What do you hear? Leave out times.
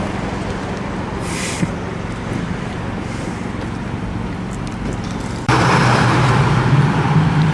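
Ford Mustang engines running.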